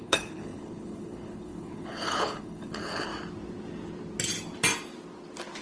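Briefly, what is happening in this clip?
Metal fork clinking and scraping on a ceramic plate as food is pushed into place.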